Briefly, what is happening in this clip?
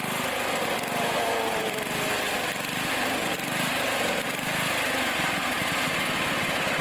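Toro riding lawn mower's small engine running hard as the mower is driven across loose sand, its note wavering up and down as the load changes.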